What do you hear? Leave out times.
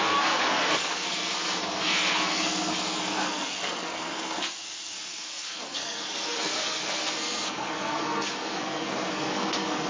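Plastic vacuum forming machine running: a steady mechanical hum with repeated hisses of compressed air from its pneumatic cylinders.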